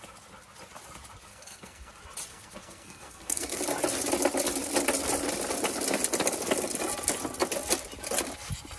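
Green plastic toy tractor rattling as its wheels roll over brick pavers, a dense rapid clatter that starts about three seconds in and stops about a second before the end.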